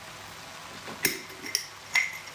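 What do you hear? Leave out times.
A glass clip-top jar being picked up and handled, with a handful of sharp clinks from glass and its metal clasp.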